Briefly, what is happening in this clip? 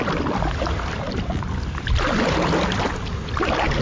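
Double-bladed kayak paddle strokes on calm water, alternating sides.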